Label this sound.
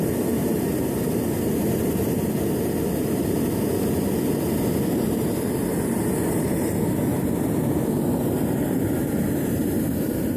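balloon burner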